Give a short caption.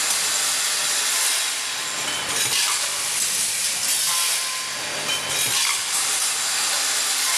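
Vibratory bowl feeder packing line running, with conveyor, weigher and bagging machine: a steady low buzzing hum under a continuous rattling hiss of small parts, with frequent sharp clicks.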